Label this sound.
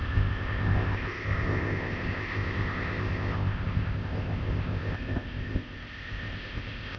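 motorcycle engine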